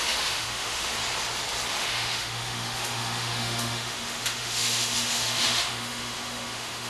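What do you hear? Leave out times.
Cars passing on a rain-wet street.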